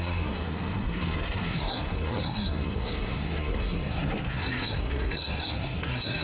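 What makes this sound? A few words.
freight train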